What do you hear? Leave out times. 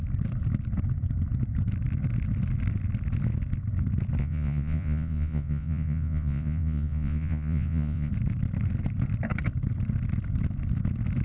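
Riding noise from a camera travelling along a loose gravel track: wind buffeting the microphone and tyres rumbling over stones, making a loud, steady, low rumble.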